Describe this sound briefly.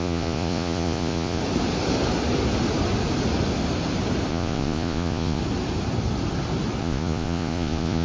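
Atlantic surf breaking in a steady, continuous wash, with wind rumbling on the microphone.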